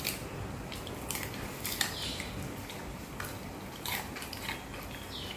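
A small dog crunching and chewing pieces of raw Japanese cucumber: a run of irregular crunches.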